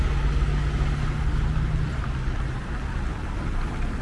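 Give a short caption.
Street traffic: cars and trucks passing, a steady low rumble of engines and tyres.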